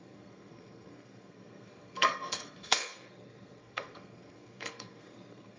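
Metal cutlery clinking in a drawer as a crow picks through the forks and spoons with its beak: about five sharp clinks starting about two seconds in, the loudest about a second later.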